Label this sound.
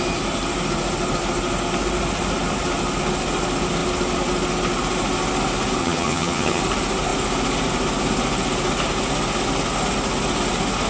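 truck engine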